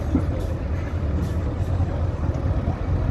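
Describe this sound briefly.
Off-road trial truck's diesel engine rumbling steadily as the truck crawls forward against a tree.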